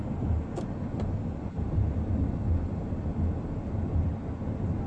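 Steady low road and engine rumble heard inside a car's cabin, with two light clicks about a second in.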